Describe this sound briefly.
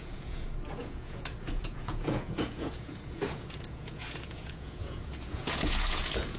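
Rustling and crinkling handling noise.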